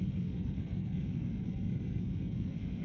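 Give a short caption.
Steady low rumble of a Boeing 737-800's CFM56-7B turbofan engines and slipstream, heard inside the cabin beside the wing in flight, with a faint steady hum above it.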